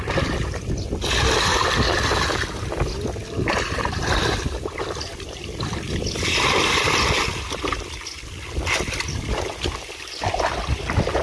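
Bucketfuls of muddy pond water being tipped out, each pour a splash lasting about a second: one about a second in and another about six seconds in, with sloshing and wading in the shallow water between.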